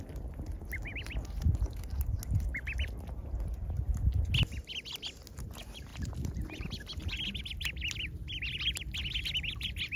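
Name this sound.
duckling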